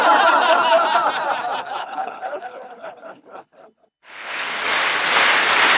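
Laughter that fades out over about four seconds. After a brief gap, an audience's applause swells up.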